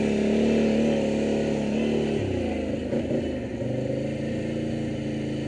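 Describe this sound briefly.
ATV (quad) engine running as it is ridden on a dirt trail, its pitch rising and falling with the throttle.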